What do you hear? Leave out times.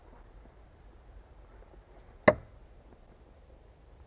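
A heavy throwing knife, the Cold Steel Perfect Balance Thrower, striking a wooden target.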